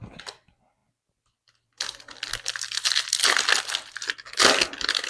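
Foil wrapper of a football trading-card pack being torn open and crinkled by hand. A short rustle comes first. About two seconds in, roughly three seconds of crinkling and tearing begin, with one sharp, loud rip near the end.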